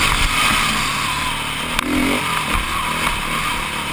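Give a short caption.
Dirt bike engine heard from the bike being ridden, revving up and easing off again and again as it accelerates through the gears, with scattered knocks and rattles over the rough trail.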